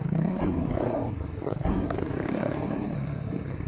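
Kawasaki D-Tracker 250X's single-cylinder four-stroke engine, fitted with a Yoshimura RS-2 slip-on exhaust, revving up and down with the throttle as the bike rides over rough grass. The sound comes through the rider's helmet-mounted microphone.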